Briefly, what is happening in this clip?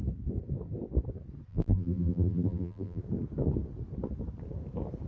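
Wind buffeting the microphone in irregular gusts, a low rumble that comes and goes.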